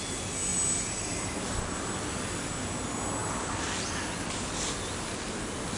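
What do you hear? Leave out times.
RC model airplane's motor and propeller whining high as it flies.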